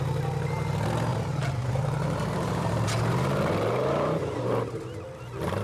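Off-road rock-crawler buggy's engine revving up and down as it crawls over rocks, its pitch rising about four seconds in.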